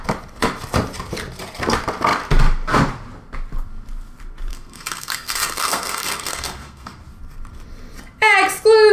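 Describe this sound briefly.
Hockey card pack wrappers being torn open and crinkled by hand, in irregular bursts of rustling with quieter gaps between.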